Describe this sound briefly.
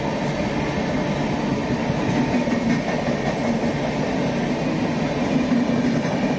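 New Delhi–Howrah Rajdhani Express passing at speed, its LHB coaches' wheels making a steady, loud rush and rumble on the rails as the rake goes by.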